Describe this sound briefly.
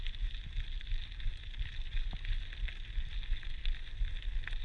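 GT Outpost Trail mountain bike rolling steadily over a gravel track: a continuous crackling crunch from the tyres, with many small rattles and ticks from the bike and a low rumble underneath.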